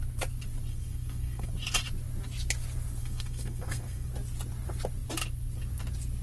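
Scattered light plastic clicks and taps as clear stamps are handled and pulled from their clear plastic carrier sheet, the sharpest about two seconds in, over a steady low hum.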